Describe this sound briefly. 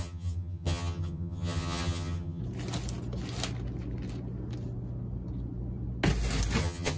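Paper wrapping and plastic takeout packaging rustling and crinkling as food containers are unpacked by hand and set down on a wooden tray, with light knocks and clicks.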